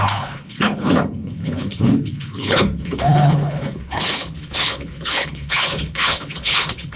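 Fiberglass-wrapped metal exhaust elbow being worked onto its joint by hand: repeated scraping and rubbing strokes as the pipe is twisted and pushed into place, coming quicker and closer together in the second half.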